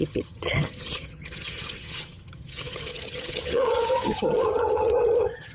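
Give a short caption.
Clear plastic sheeting over a mushroom bed crinkling as hands work under it.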